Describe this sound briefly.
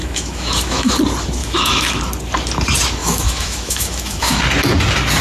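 A Maltese dog moving about on a wood-look floor: scattered light clicks and short rustling noises.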